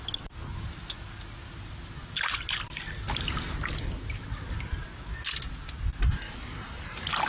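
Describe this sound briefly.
Hands swishing raw chicken feet in shallow river water, rinsing them.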